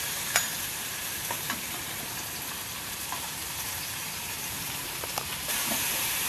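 Chopped onions sizzling in melted butter in a kadai as they are stirred in, with a few light clicks of a steel spatula against the pan. The sizzle gets a little louder near the end.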